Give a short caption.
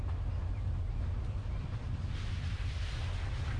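Car driving along a wet country lane: steady low wind rumble on the microphone over road noise, with the hiss of tyres on the wet surface swelling several times.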